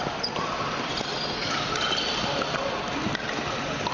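Indoor sports-hall din: sharp pops of pickleball paddles hitting plastic balls on nearby courts, with brief shoe squeaks on the hardwood floor and a background murmur of voices, all echoing in the large hall.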